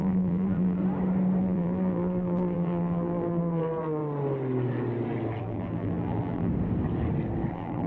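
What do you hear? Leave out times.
Red Bull Air Race propeller plane making a fast low pass.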